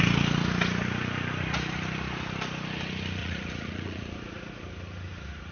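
A motorcycle engine passes close by, loudest at first and then fading steadily as it moves away. A few sharp knocks are heard over it.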